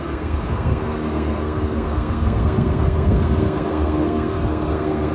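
Outboard motor of a passing jikkokubune canal tour boat running steadily, a low even hum, with water churning in its wake.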